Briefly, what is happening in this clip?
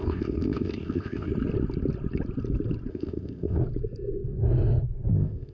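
Muffled underwater sound picked up by a submerged camera while snorkeling.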